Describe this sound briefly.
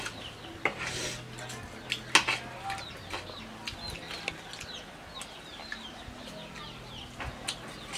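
Eating sounds: sharp clicks and taps of metal spoons against ceramic plates, with mouth sounds of chewing.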